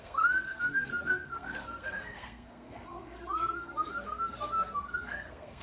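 A person whistling a tune in two short phrases. Each phrase opens with an upward swoop and runs on in short, quick notes that climb higher at the end.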